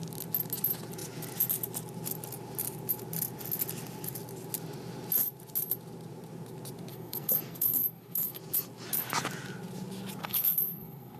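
Wheat pennies clinking against one another as they are shaken out of a paper coin roll and spill into a pile, a run of irregular sharp metallic clicks and jingles with a few louder bursts, the biggest near the end.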